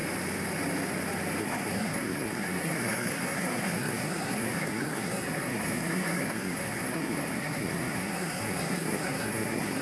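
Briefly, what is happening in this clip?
Loud, steady drone of a large Amazon riverboat's diesel engine running under way, with the rush of its wake water breaking alongside.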